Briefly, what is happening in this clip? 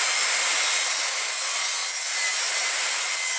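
Electric miter saw running and cutting through cedar boards.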